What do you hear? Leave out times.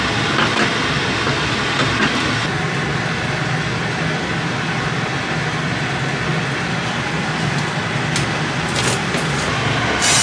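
Minced meat frying in an oiled frying pan.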